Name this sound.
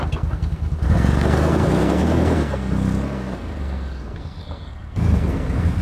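ATV engine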